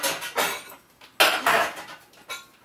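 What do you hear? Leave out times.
Metal pots, pans and baking tins clattering and clanking while being rummaged through and pulled out of a kitchen cabinet, with several loud clanks spread through it.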